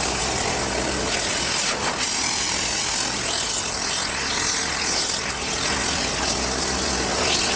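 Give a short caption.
An engine idling steadily.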